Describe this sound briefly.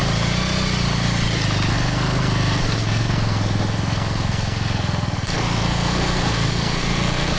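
Motorcycle engine running under way, the throttle rising and falling.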